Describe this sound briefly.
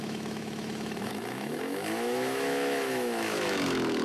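Modified Nissan SR20 2.0-litre four-cylinder engine with individual roller-barrel throttle bodies running on an engine dyno, heard close at its open intake trumpets.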